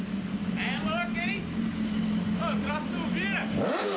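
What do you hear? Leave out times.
BMW S1000RR inline-four sportbike engine idling.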